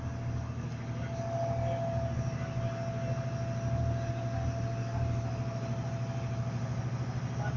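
Fishing boat's engine running steadily while under way: a low, even drone with a thin steady whine above it.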